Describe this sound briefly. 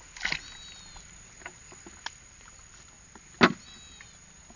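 Small wooden boat being poled with a bamboo pole through shallow flooded grass.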